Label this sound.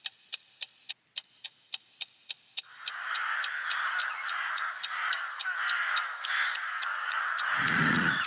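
clock and crows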